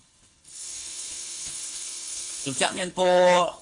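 Steady electrical hum with a constant hiss on the narration microphone, the hiss growing louder about a second in. A man's voice draws out a word near the end.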